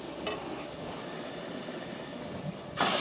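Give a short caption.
Green curry paste and onions sizzling in a hot stockpot as coconut milk is added.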